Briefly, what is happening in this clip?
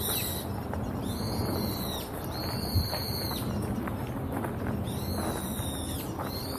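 A bird calling over and over.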